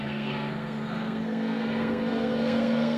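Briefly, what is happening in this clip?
Waco biplane's piston engine and propeller droning in flight.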